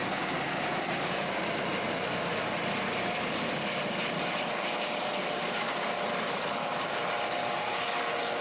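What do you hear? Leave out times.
Eurocopter EC155 helicopter's twin turboshaft engines, main rotor and Fenestron ducted tail rotor running steadily as it hovers low and settles in to land. A steady whine rides over the rotor noise.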